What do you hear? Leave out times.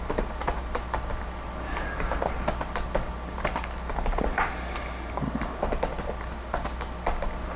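Typing on a computer keyboard: irregular key clicks at an uneven pace, over a steady low hum.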